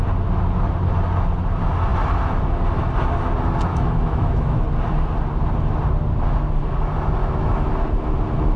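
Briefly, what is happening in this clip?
A car running at road speed, heard from inside the cabin: a steady low engine hum mixed with tyre and road noise.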